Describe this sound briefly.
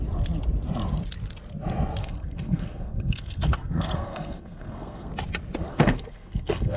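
Irregular clinks and jangles of metal climbing and rigging hardware being handled, with a steady low rumble of wind on the microphone.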